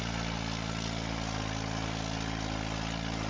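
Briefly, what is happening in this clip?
New Holland 3630 tractor's three-cylinder diesel engine running steadily under load as it pulls a disc harrow through the soil, its note holding the same pitch throughout.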